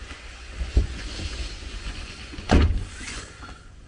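Handling bumps inside a motorhome: a dull thump about a second in, then one sharp, loud knock with a short ring shortly before the end, over faint rustling.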